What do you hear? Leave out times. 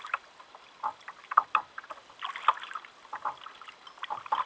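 Water splashing and lapping around a plastic sit-on-top kayak, with many irregular sharp knocks and clicks of the paddle and fishing gear against the hull.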